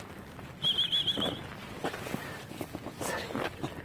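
A short, high warbling whistle, quickly trilled, about a second in, among scattered scuffs and light steps of puppies and a person on gravel.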